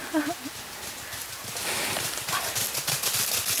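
A dog running over dry fallen leaves, a quick rustling patter of paws that grows louder over the last couple of seconds as it comes closer.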